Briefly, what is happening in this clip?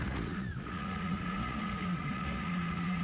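A small jet boat's engine runs hard at a steady high pitch over the rush of water and spray.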